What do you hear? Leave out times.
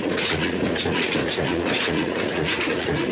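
Newshahi horizontal single-cylinder stationary diesel engine running steadily, a continuous loud mechanical clatter with an even repeating beat.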